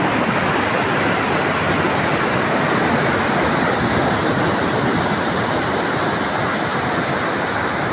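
Steady wash of ocean surf breaking on the distant shoreline, mixed with wind.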